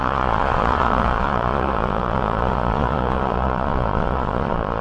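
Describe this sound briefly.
Steady road and wind noise inside a car cruising at about 70 mph on a highway.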